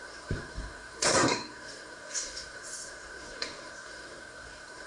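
Tableware clattering on a kitchen worktop: two light knocks, then one louder sharp clatter about a second in, followed by a few softer clinks.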